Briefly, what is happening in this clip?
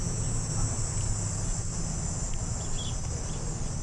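Steady high-pitched insect chorus over a low rumble.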